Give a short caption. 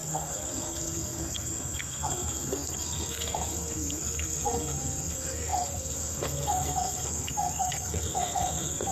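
Steady high-pitched chorus of crickets or other insects, with faint scattered clicks.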